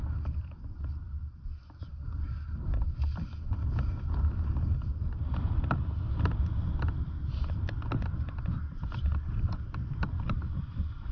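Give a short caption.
Snowmobile engine running steadily with a low rumble, under wind buffeting and scattered knocks and clicks at the microphone.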